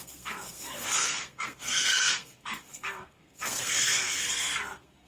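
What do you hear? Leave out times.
Black francolins calling: a quick run of soft clucking notes.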